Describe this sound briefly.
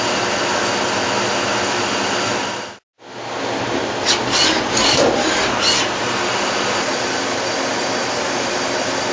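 Citizen Cincom M32 VIII sliding-headstock CNC lathe machining metal.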